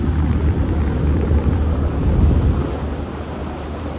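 Wind buffeting the microphone on the open deck of a moving river cruise boat, a steady low rumble with the boat's engine and water noise beneath, swelling a little about halfway through.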